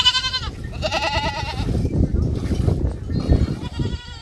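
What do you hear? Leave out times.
A pen of goats bleating.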